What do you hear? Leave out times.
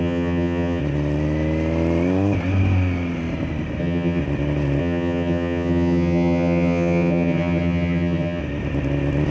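Kawasaki Z900's inline-four engine through a LeoVince LV10 Carbon slip-on silencer, under way.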